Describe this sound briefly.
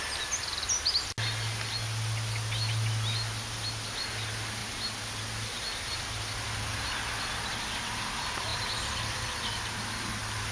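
A distant trail motorcycle's engine humming faintly and steadily, swelling a little now and then, with birds chirping.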